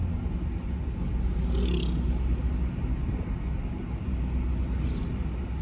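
Steady low rumble of a car on the move, heard from inside the cabin: engine and tyre noise on the road.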